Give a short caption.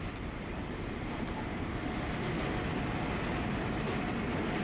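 A ČD class 754 'brejlovec' diesel-electric locomotive running light past.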